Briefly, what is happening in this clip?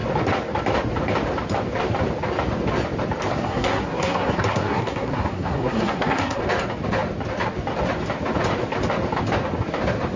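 Mechanical power hammer forging a red-hot steel billet, striking with rapid, evenly repeated blows.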